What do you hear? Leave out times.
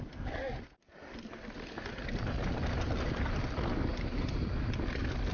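Wind buffeting the microphone over the rumble of a Giant Trance 27.5 mountain bike's tyres on a dirt trail, with rapid clicks and rattles from the bike.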